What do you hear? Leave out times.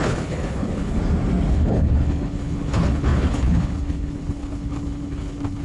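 Sliding passenger doors of a C751B metro train closing, with a series of knocks and heavy thuds as the door leaves shut.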